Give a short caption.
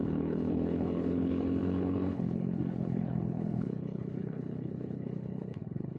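Keeway Cafe Racer 152's single-cylinder engine heard through an Akrapovic full exhaust system with the dB killer fitted, on the move. The pitch climbs as the bike accelerates and drops sharply at each gear change, several times over, with steadier cruising in between.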